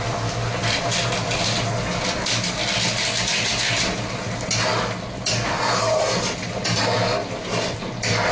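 Metal spoon clinking and scraping against a metal kadai as spice masala is stirred into frying paste: a fast run of clicks that thins out about halfway through and picks up again.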